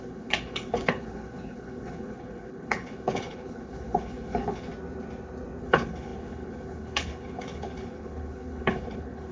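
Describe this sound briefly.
Wooden rolling pin rolling out puri dough on a board, with scattered light knocks and clacks as the pin is rolled, set down and picked up, over a faint steady hum.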